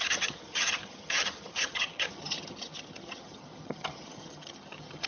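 Hand ratchet clicking in short quick runs as it backs out the 10 mm bolt on a dirt bike's left engine cover. The clicking stops after about three seconds, followed by a single sharp tick about four seconds in and another near the end.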